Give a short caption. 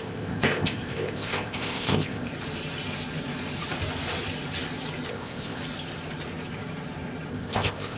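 Kitchen tap running into a stainless steel sink while a black frying pan is scrubbed under the stream, with a few short knocks of the pan against the sink.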